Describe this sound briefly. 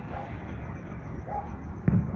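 Aerial firework shells bursting in the distance.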